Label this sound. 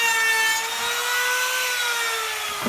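router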